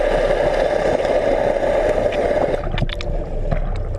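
Water rushing over a camera held underwater, a loud, muffled, steady wash. About three seconds in it gives way to quieter sloshing with sharp clicks and pops.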